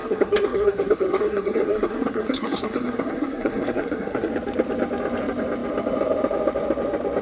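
Cuisinart electric ice cream maker running, its motor turning the freezer bowl past the dasher with a steady whirring hum and a rattle, with a couple of light clicks. Chocolate ice cream base is poured into the turning bowl from about two and a half seconds in.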